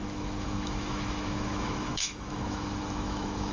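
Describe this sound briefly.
Salt water in a tub fizzing and bubbling as DC current is driven through a submerged electrode water heater, under a steady low hum.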